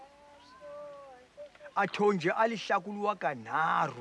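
An elderly man speaking in an African language, loud from about two seconds in. Before that comes a faint, wavering drawn-out tone.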